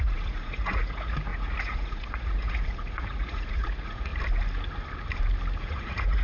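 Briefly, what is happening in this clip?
Water rushing and splashing against the bow of a paddled boat moving down a fast river, a steady wash full of small spatters, with irregular low thumps underneath.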